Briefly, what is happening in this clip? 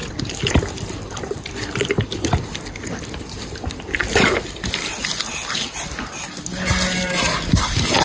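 Hands working spice paste into a whole raw duck on a wooden board: soft wet slaps and squelches.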